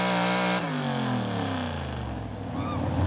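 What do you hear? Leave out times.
Ford pro stock 4x4 pulling truck's engine under full throttle during a sled pull.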